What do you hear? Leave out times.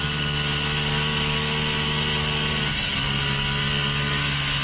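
Old two-stroke snowmobile engine running under way, heard from the rider's seat, its revs rising and falling repeatedly as the throttle is eased off and opened again.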